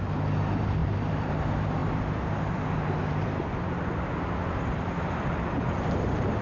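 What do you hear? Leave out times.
Diesel engine of an EJ&E SD38-3 road-switcher locomotive running at low throttle.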